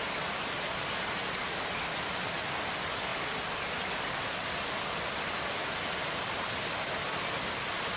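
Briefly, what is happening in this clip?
Steady rain falling in a continuous even hiss, with scattered sharp drop ticks.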